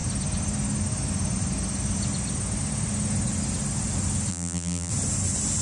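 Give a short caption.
Insects trilling steadily in a high, finely pulsing band, over a low steady hum.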